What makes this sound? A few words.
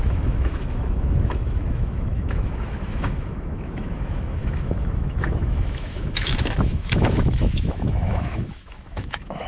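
outboard engine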